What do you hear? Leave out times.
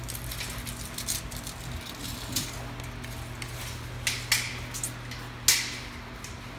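A steady low hum with scattered light clicks and scuffs.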